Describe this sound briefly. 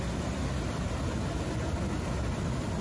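Steady rushing roar of a waterfall.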